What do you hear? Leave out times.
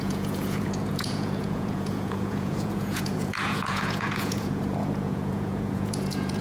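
Scattered small clicks and taps from a rubber-armoured rugged phone being handled, its rubber port cover opened and earphones plugged in.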